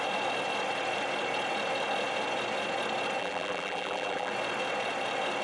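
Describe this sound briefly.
Ajax milling machine running.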